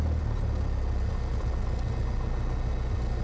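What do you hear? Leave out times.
Single-engine light aircraft's piston engine and propeller running at low taxi power, heard from inside the cockpit.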